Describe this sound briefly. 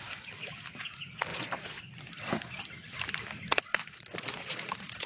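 A plastic bag rustling and crinkling as a large eel is handled into it, with scattered sharp clicks and taps.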